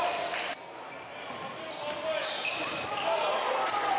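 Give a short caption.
A basketball bouncing on a hardwood gym court, with indistinct voices of players and onlookers in a large gym.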